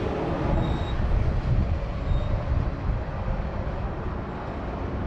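Low rumble of road traffic mixed with wind on the microphone, swelling about a second or two in.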